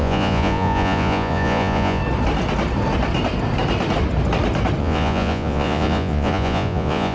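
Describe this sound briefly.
Indian Railways double-stack container freight train passing close by, its wagons making a steady rumble with wheels clattering over the rails.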